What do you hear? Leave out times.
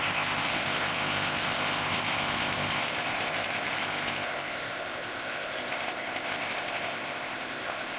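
The Kubota diesel engine of a Ditch Witch SK650 mini skid steer runs steadily while the machine is worked.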